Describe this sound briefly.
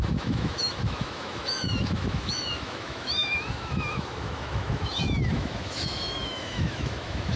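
Kittens mewing over and over in short, high-pitched mews that drop in pitch. Soft low thumps and scuffs run underneath as they bat a pencil around on a concrete floor.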